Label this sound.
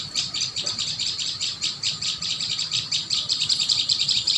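prinia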